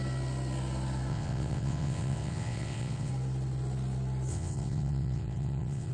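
Loud, steady low-pitched drone that holds one pitch without a break.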